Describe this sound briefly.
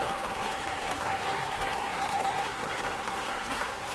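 Large concert crowd applauding and cheering, with individual shouts and screams rising above the clapping now and then.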